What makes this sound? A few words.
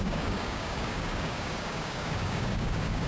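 rain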